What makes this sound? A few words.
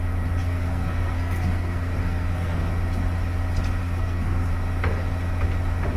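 electrical hum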